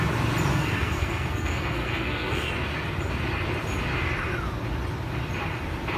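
Steady, fairly loud rumble of background noise of the kind road traffic makes, with no distinct events standing out.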